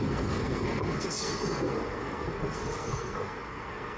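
Suburban electric multiple-unit local train rolling away past the platform, its wheel and rail noise fading as the last coaches go by. Three short high-pitched wheel squeals: one at the start, one at about a second and a half and one near three seconds.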